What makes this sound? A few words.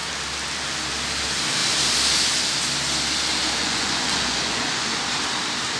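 rain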